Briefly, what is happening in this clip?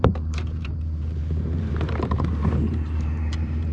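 A steady low hum.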